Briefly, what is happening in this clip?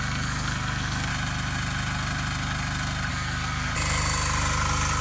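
Shanding SD12 mini crawler excavator's engine running steadily as the machine drives on its rubber tracks.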